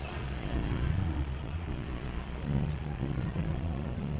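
Road traffic: vehicle engines running with a steady low rumble.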